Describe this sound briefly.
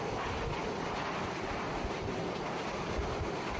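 Hurricane-force wind and driving rain, a loud, steady rush of noise with no let-up.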